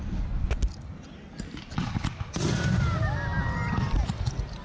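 Aerial fireworks bursting: several sharp bangs a second or so apart over a low rumble.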